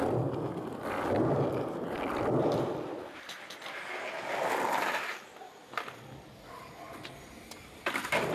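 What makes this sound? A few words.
skateboard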